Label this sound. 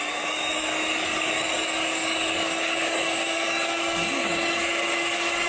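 hand mixer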